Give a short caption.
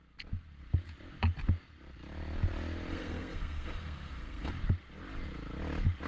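Dirt bike engine revving up and down under hard throttle on a rough trail, with frequent sharp knocks and rattles from the bike.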